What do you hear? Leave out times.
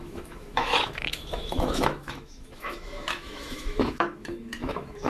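Close-up eating sounds of hangover soup: slurping and chewing, with a metal spoon and chopsticks clicking against the bowl in many short sharp clinks.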